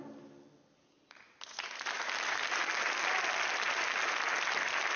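A choir's final chord fades away, and after a moment of near silence a few claps start and the audience breaks into steady applause.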